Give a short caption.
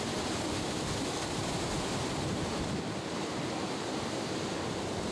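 Ocean surf breaking and washing against the rocks of an inlet jetty, with wind buffeting the microphone. It is a steady rush that swells now and then.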